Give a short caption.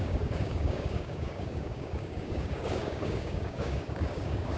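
Express train running over a steel truss rail bridge, heard from an open coach doorway: a steady rumble of the wheels on the track with irregular sharp clacks, mixed with wind buffeting the microphone.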